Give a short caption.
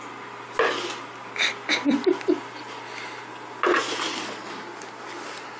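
A plastic cup stuck over a cat's head knocking and clattering against a wooden floor.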